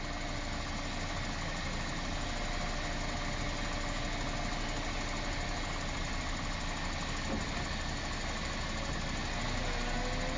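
MINI Cabrio's 1.6-litre 16-valve four-cylinder engine idling steadily. There is a single click about seven and a half seconds in, and a faint rising whine near the end.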